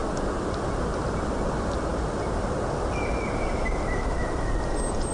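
Steady wind noise in the pines, with a faint distant woodpecker call: a whistled series falling slightly in pitch over about two seconds from the middle on. Near the end a few high, thin tit calls follow in a quick falling run.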